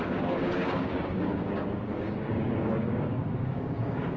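Military aircraft in a formation flypast passing low overhead: loud, steady engine noise from a large aircraft flanked by two jets.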